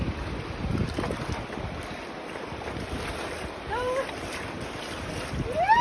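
Wind buffeting the microphone over water sloshing and splashing at the rocky edge as a released sturgeon swims away. About three and a half seconds in there is a short high cry, and near the end a louder, longer one that rises, holds steady for most of a second and falls away.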